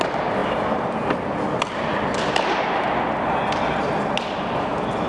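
Indoor baseball batting-cage din: a steady background noise with about eight sharp cracks and pops scattered through it, the loudest near the end, from balls striking bats, gloves and netting.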